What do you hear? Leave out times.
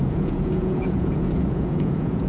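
Cabin noise of an Airbus A319 rolling out on the runway just after landing.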